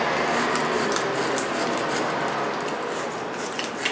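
Steady scraping as corrosion and oxidation are cleaned from the inside of a car battery cable clamp, just before it goes back on the post.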